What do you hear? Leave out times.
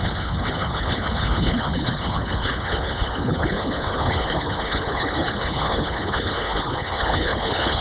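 1975 Dodge pickup truck's engine idling steadily, heard close up over the open engine bay.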